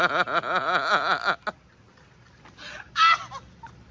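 A man laughing hard in quick, regular rising-and-falling bursts that stop abruptly under one and a half seconds in. A short loud vocal outburst follows about three seconds in.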